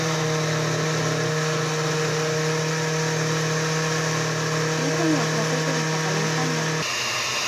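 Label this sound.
blender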